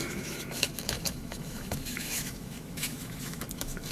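Paper slips being handled on a tabletop: light rustling and a few short taps and clicks, most of them about a second in.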